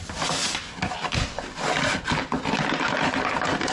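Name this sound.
paper bag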